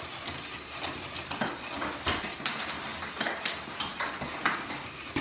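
A motorized Lego Technic machine catapult running under its electric motor: a steady mechanical clatter of gears and plastic parts, with repeated sharp knocks from the mechanism cycling.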